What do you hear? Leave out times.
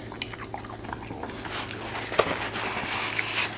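A person eating a seafood boil close to the microphone: chewing and wet mouth sounds with many small clicks and a few louder crackles.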